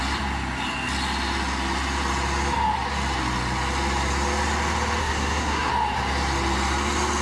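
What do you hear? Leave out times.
Forestry skidder's diesel engine running under load as it drags logs, its pitch and level shifting up and down.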